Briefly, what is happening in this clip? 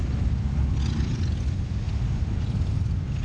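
Motorcycle engines running with a steady low rumble as a touring motorcycle rides slowly in a line of other motorcycles.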